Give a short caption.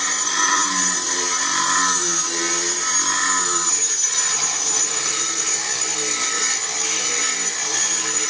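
Foredom flexible-shaft rotary tool running, its motor whining as the cutter grinds into the walnut of a rifle stock's wrist. Its pitch glides up and down as the foot pedal changes the speed.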